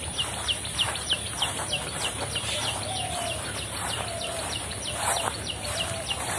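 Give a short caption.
Birds chirping.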